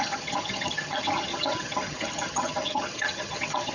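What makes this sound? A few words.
cat drinking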